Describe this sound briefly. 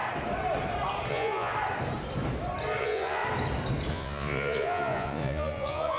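Live basketball game sound in a gym: voices from the crowd and the bench, the ball bouncing on the hardwood, and sneakers squeaking in many short bursts as players cut and stop.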